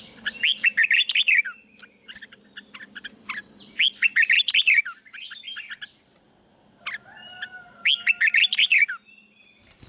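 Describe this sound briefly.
Red-whiskered bulbul singing.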